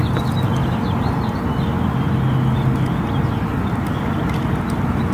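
Steady outdoor background noise: a low hum with faint high chirps and a few light clicks.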